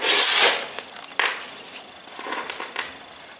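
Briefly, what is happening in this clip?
Two scraping strokes of a lump of dried wall filler drawn across a bare subfloor to write letters.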